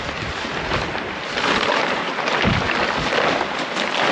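Large plastic tarp rustling and crinkling as it is shaken and swung over to be folded, in a run of swishes that grow louder toward the end.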